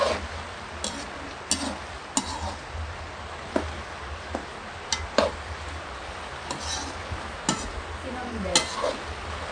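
Metal slotted spatula stirring raw peanuts frying in oil in an aluminium wok, scraping the pan with irregular clinks about once a second.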